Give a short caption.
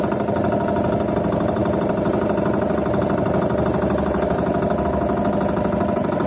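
Small fishing boat's engine running steadily while the boat is under way.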